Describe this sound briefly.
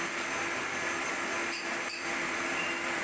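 Vertical milling machine running, its spinning cutter milling a flat on a round blank to form a hexagon nut.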